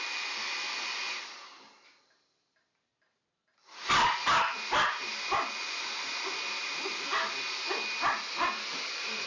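A hair dryer blowing with a faint steady whistle. It is switched off about a second in and winds down to silence, then is switched on again about three and a half seconds in and runs until just before the end. A dog barks repeatedly over it, several times just after it comes back on and again in a burst near the end.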